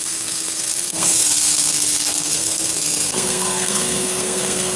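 Food sizzling as it fries in a hot pan, a dense steady hiss that gets louder about a second in. A faint tune of held notes plays underneath.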